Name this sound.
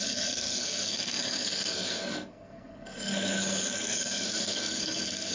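wood lathe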